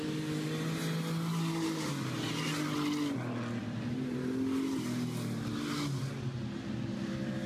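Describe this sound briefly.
Speedway superstock cars racing on a dirt oval: several engines at once, each rising and falling in pitch as the cars lap.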